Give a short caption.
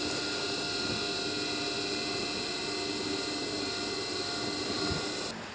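Steady electric hum with several fixed tones from an industrial sewing machine's motor running while no stitching is done.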